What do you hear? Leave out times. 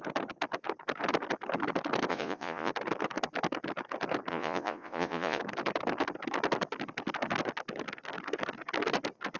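Strong wind buffeting the microphone: a loud, rough rushing noise that flutters and gusts rapidly.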